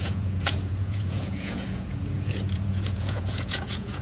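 Fillet knife tip scraping and clicking against a striped bass's rib bones as the fillet is worked free: a string of short scrapes and ticks, thickest from about two and a half seconds in. A steady low engine hum runs underneath.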